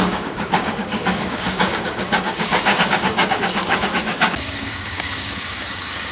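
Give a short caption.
Heritage passenger train's coaches running away after passing close by, wheels clattering rapidly over rail joints and fading steadily.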